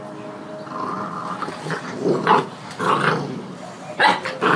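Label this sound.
dog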